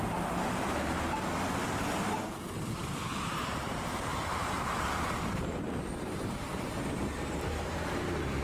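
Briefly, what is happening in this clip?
Passing road traffic: cars and trucks driving by on a busy street, engines pulling away and tyres on the pavement, a steady loud rush that rises and falls as vehicles pass.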